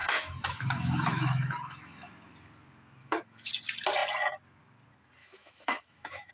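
Water poured from a mug into a stainless-steel electric kettle, a splashing hiss lasting about a second around the middle. Sharp clicks and knocks of the kettle's plastic lid come before it and again near the end as the lid is shut.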